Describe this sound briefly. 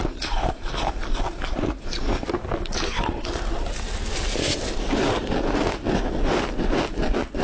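A spoon scraping and scooping packed shaved ice in a glass dish, and mouthfuls of the ice being bitten and crunched close to a clip-on microphone: a dense, unbroken run of fine crackles.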